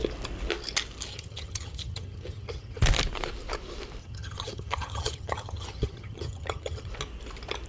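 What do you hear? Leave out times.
Close-miked eating of grilled corn on the cob: steady chewing and crunching with many small wet mouth clicks.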